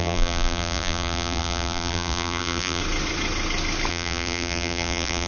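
Steady outdoor background hiss with a watery quality, broken by a few faint clicks; the sharpest click comes about two and a half seconds in.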